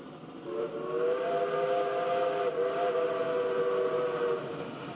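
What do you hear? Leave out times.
Steam locomotive approaching under load.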